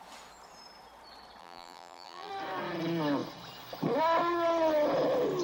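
Elephant trumpeting twice: a short call that falls in pitch, then a louder, longer call that rises and falls.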